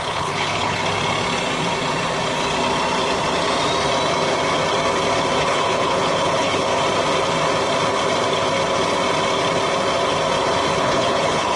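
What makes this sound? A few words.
milling machine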